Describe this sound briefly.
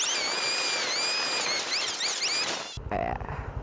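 Bird-like chirping: high whistled calls gliding up and down, many in quick succession.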